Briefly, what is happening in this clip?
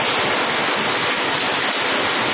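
Steady, loud industrial machinery noise: a continuous even rush with no distinct knocks, strokes or pauses.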